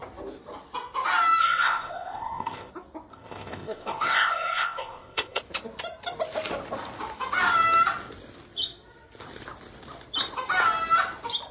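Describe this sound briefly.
Domestic chickens just let out of a crate.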